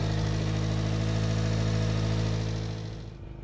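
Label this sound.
truck engine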